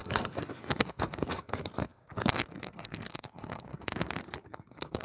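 Rapid, irregular crackling and rustling handling noise on a clip-on or hand microphone as it is moved and rubbed against clothing.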